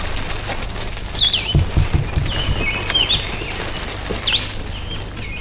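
A songbird calling: short high notes that swoop down and back up, repeated several times over a steady low background hum. There are a few soft low thumps about one and a half seconds in.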